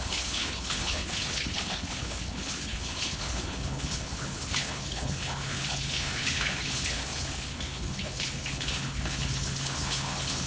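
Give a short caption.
A garden hose sprays water onto a dog's wet coat and the patio paving: a continuous hiss with irregular splashes.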